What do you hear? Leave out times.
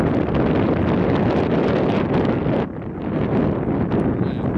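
Wind buffeting the microphone in loud, uneven gusts.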